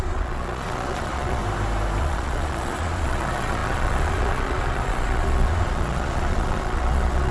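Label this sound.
ambient noise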